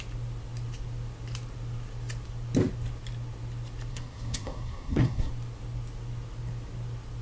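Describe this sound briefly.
Small clicks and taps of a mini screwdriver and metal parts being worked on a Shimano FX4000FA spinning reel as a screw is driven in. Three louder clicks stand out.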